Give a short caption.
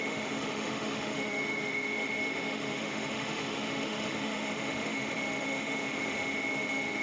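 A loud, steady mechanical drone with a constant high-pitched whine, with no let-up or change in pitch, as from an engine or motor running without pause.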